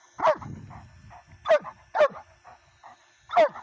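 A dog barking: five loud, sharp barks, two at the very start about half a second apart, two more about two seconds in, and one near the end, with softer short sounds between them.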